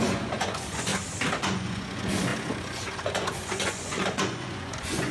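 Quiel coleslaw cup filling and lidding line running: a steady drive hum under frequent, irregular mechanical clacks and short bursts of noise.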